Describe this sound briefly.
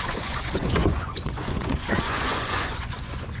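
Water lapping against a kayak hull, with wind on the microphone and a few light knocks.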